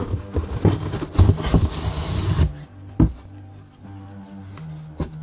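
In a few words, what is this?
plastic bag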